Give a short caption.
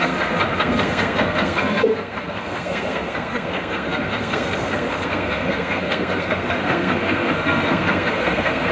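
Steady mechanical engine-like running noise.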